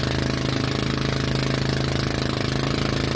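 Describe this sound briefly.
Tow boat's engine running steadily at a constant pace, a strong low hum that does not change, over a steady rush of wake and wind noise.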